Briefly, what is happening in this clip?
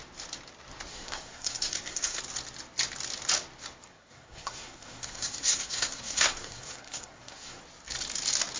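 Foil trading-card pack wrappers crinkling and tearing as packs are handled and ripped open, in irregular short bursts.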